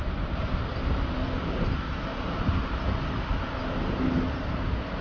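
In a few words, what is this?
train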